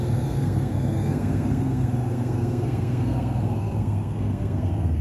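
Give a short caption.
Off-road vehicle engine running and revving.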